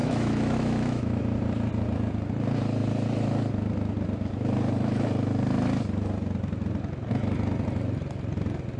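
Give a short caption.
1988 Honda NX650 Dominator's single-cylinder four-stroke engine on its stock exhaust, ridden off-road. Its speed rises and falls with the throttle, with a few brief lifts off.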